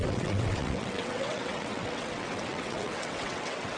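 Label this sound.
rain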